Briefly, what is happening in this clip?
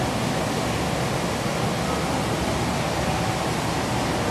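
Steady noise of packaging machinery running on a plant floor as it converts printed plastic wrapper film.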